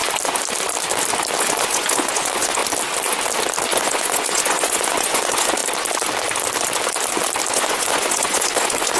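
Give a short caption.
Steady rain: a dense crackle of many small drops, mostly high-pitched with little low rumble.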